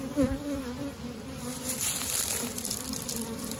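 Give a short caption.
Honeybees buzzing in a steady, wavering hum over the top bars of an open hive.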